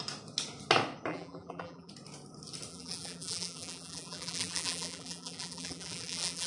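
Small foil instant-noodle seasoning sachets being cut open with scissors: a few sharp snips about half a second in, then steady crinkling of the foil as the packets are squeezed out over the noodles.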